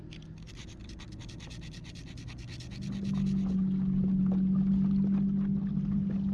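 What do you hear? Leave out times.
Light scraping of a small sharpener on a fishing hook point.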